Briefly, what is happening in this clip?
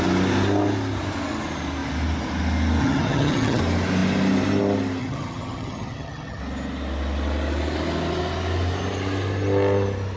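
Peterbilt 389 semi's Caterpillar diesel engine pulling a heavy oversize load away and accelerating through the gears.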